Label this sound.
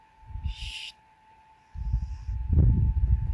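wind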